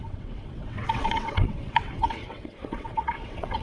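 Hardtail mountain bike riding a dirt forest trail: tyre noise on dirt with a rattle of clicks and knocks from the bike, growing louder and busier about a second in.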